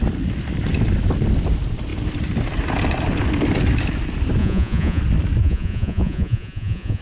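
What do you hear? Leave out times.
Wind rushing over the microphone of a mountain bike ridden fast down a dirt trail, with the rumble of the tyres and frequent sharp rattles and clacks from the bike over bumps.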